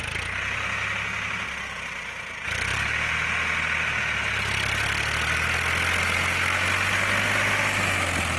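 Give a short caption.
Farmtrac 45 tractor's three-cylinder diesel engine running steadily under load while pulling a tine cultivator through dry soil.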